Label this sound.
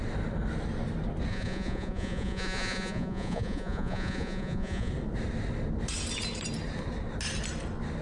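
glass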